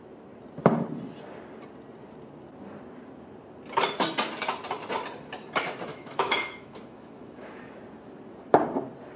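Kitchen items being set down and handled on a wooden countertop: a single thud about half a second in, a quick run of clatters and clinks in the middle, and another thud near the end.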